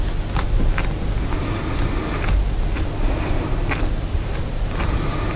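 Glass beads on wire clicking and rustling as beaded wire petals are twisted by hand around a flower's centre: irregular small clicks with faint scraping in between.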